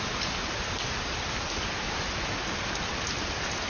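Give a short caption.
A steady, rain-like hiss and patter made on a crumpled mound of clear plastic cling wrap, with scattered sharper ticks through it.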